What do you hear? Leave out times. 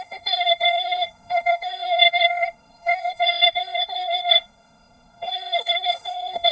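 Morse code (CW) from a Xiegu X-6100 transceiver: a steady single-pitch beep keyed on and off in dits and dahs.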